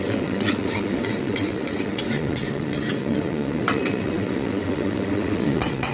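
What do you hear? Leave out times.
Metal spatula scraping and clinking against an aluminium kadai while bottle gourd and prawns are stirred.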